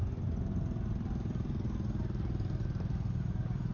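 A small engine running steadily close by, with a fast even putter.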